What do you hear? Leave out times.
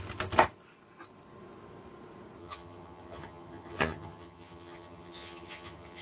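A chef's knife slicing through a cabbage and knocking on a plastic cutting board.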